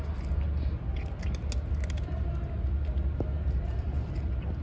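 A cat crunching dry kibble: scattered short crunches, most of them in the first half, over a steady low rumble.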